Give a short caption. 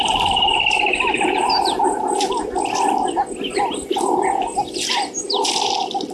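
Wild birds chirping and calling in short, varied bursts, over a continuous, evenly pulsing low chorus of repeated notes.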